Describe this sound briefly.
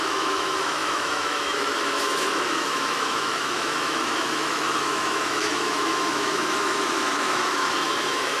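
SwitchBot K10+ Pro mini robot vacuum running on Standard suction: a steady fan whir with a thin, high, even whine, and a few faint ticks.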